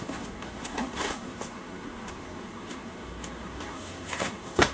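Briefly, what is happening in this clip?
Hands kneading wheat-flour dough in a stainless-steel plate: soft, irregular presses, slaps and scrapes of the dough against the metal.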